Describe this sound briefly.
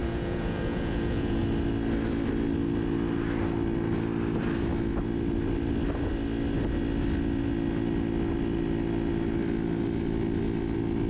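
Barton Volcano 50cc moped engine, fitted with a 15-tooth front sprocket in place of the stock 12-tooth, running at a steady pitch with no big changes in revs.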